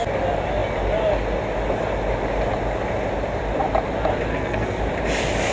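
Matheran Hill Railway narrow-gauge toy train moving off and running, a steady rumble and rattle of the coaches on the rails heard from an open coach doorway, with a brief hiss of noise near the end.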